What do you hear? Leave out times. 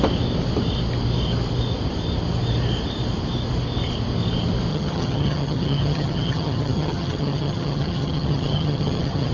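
Crickets chirping in a steady, pulsing chorus.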